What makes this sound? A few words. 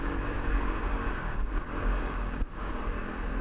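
motorcycle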